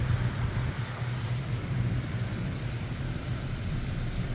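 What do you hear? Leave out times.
Heavy rain and car traffic heard from inside a car.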